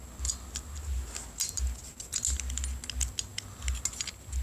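Small plastic clicks and ticks from the parts of a Chevrolet flip-key fob being fitted together by hand. Two sharper clicks come about one and a half and two and a half seconds in.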